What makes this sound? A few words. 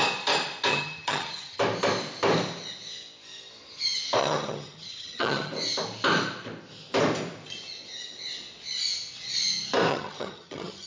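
hammer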